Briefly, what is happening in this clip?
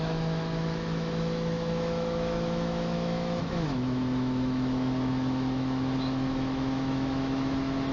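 Four-cylinder car engine at full throttle, heard from inside the cabin during a race.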